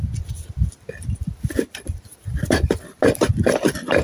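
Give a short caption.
A sheep snuffling close to the microphone, irritated by wood smoke in its nose.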